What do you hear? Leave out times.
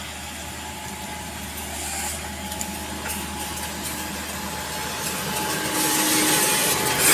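MG330 motor grader's diesel engine running with a steady low note, growing louder as the machine comes close.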